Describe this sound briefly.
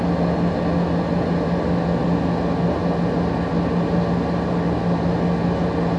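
A steady machine hum with a low, even drone, unchanging throughout.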